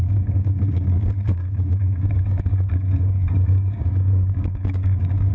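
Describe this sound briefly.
Steady, loud low rumble of wind and road vibration picked up by a camera mounted on the seat post of a bicycle riding through city traffic.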